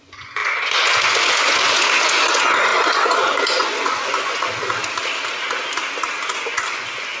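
Congregation applauding: many hands clapping start abruptly about half a second in, peak soon after, then slowly die away.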